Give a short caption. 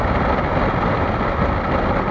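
Kawasaki Versys-X 300's parallel-twin engine running steadily on a dirt and gravel road, under a rush of wind and tyre noise.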